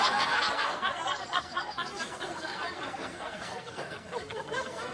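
Audience laughing, many voices together, loudest at first and then easing off.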